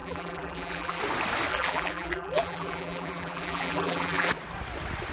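Small waves washing over a pebbly shore, a steady wash of water. There is a short rising voice sound about two and a half seconds in, and the sound changes abruptly near the end.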